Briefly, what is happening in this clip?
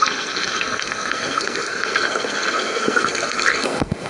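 Water and air bubbles rushing, heard underwater through a submerged camera.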